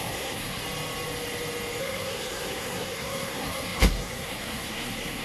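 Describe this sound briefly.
Choshi Electric Railway DeHa 801 electric railcar standing at the platform, its onboard equipment running with a steady hum and faint whine tones that slowly sink in pitch.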